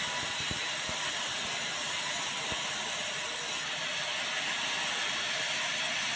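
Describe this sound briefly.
Sawmill saw running and cutting white meranti boards fed through on a roller table: a steady high-pitched whirr and hiss.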